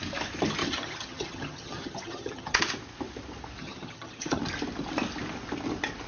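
Ice water sloshing and splashing in a chest freezer as a person climbs in and lowers his body into it, in irregular bursts, with a louder splash about two and a half seconds in.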